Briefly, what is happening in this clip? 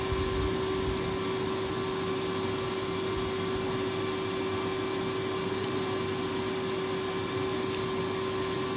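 Small electric Tullu water pump running with a steady hum, lifting the supply water.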